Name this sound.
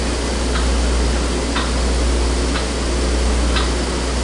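clock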